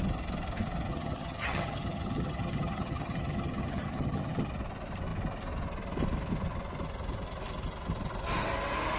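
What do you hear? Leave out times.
Tractor's diesel engine running steadily while it drives a PTO-powered boom sprayer.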